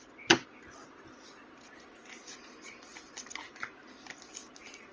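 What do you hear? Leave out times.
Hands flipping through a stack of football trading cards: soft sliding of card on card with scattered sharp clicks and taps as cards are moved through the stack.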